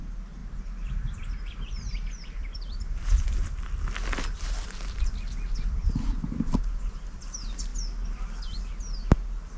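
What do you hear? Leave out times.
Birds chirping and calling all around, over a low wind rumble on the microphone, with a few crunching footsteps on gravel ballast.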